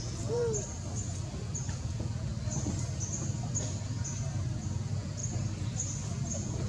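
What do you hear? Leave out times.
Outdoor ambience.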